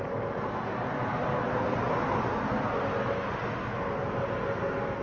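Road traffic: a car passing on the highway, its tyre noise swelling to a peak about two seconds in and then fading.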